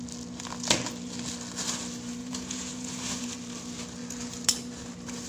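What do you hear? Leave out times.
Plastic bubble wrap being handled and pulled off a parcel, crinkling, with scattered sharp crackles, over a steady low hum.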